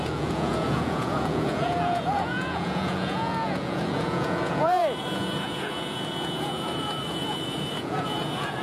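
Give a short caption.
Many motorcycle engines running together close by, mixed with men's shouting voices.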